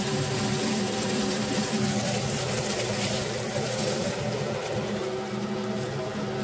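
Steak sizzling in a frying pan of hot butter and fat, a dense steady crackling hiss over a steady low hum. A few light clicks around the middle as metal tongs grip and lift the steak.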